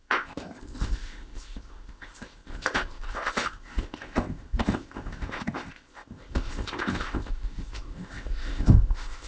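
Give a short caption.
A cardboard box being opened and rummaged by hand: irregular rustling, scraping and flapping of cardboard flaps and paper as the instruction leaflet and packing are pulled out.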